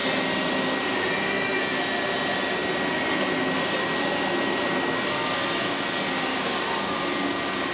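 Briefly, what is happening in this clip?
STARVISION AC5 CNC machine running through an automatic milling-head change: a steady whirring machine noise with a constant high whine, its upper hiss shifting briefly a few times.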